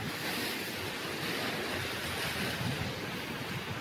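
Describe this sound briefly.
Surf washing and breaking over shoreline rocks, with wind buffeting the microphone.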